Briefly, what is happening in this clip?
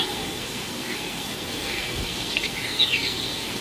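Wild birds give short, scattered chirps and whistles over a steady low outdoor rush.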